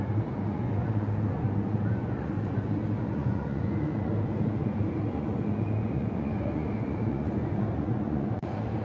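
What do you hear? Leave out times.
Steady room noise of a large gallery hall: a constant low hum with a faint murmur of distant voices.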